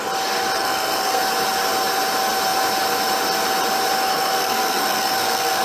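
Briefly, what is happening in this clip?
Metal lathe running with a steady gear whine while the tool takes a heavy roughing cut in mild steel, the hot cut throwing blue chips.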